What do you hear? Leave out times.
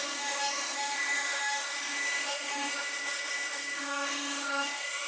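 Oscillating multi-tool with a plunge-cut blade running steadily as it cuts into model railroad layout scenery: a constant buzz that holds one pitch throughout.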